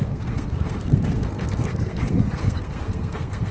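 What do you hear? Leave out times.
Wind buffeting the microphone of a moving bicycle, gusting.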